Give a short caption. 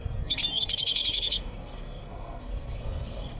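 European goldfinch singing.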